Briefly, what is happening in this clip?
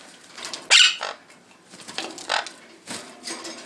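Sun conure and a green parrot bathing in a clip-on plastic bird bath in their cage: irregular splashing and clattering of the plastic bath against the cage wire, broken by a few short, loud squawks.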